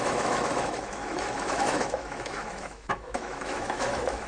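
Juki F600 sewing machine stitching a seam at a steady run, easing off and stopping about two and a half seconds in, followed by a few sharp clicks.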